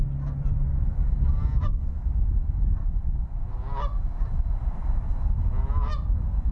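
Canada goose honking three times, about two seconds apart, over a steady low rumble.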